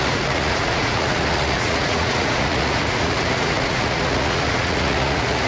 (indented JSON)
{
  "title": "El Barri Gòtic, Barcelona, Spain - stairwell thunder",
  "date": "2003-09-16 20:27:00",
  "description": "rain and thunder echoing in stairwell.",
  "latitude": "41.38",
  "longitude": "2.18",
  "altitude": "30",
  "timezone": "Europe/Madrid"
}